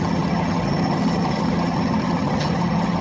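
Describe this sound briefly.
Cummins ISL9 inline-six diesel engine of a NABI 40-SFW transit bus, heard from inside the bus, running with a steady hum.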